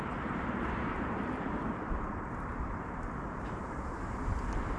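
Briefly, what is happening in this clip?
Steady outdoor rumble of city traffic.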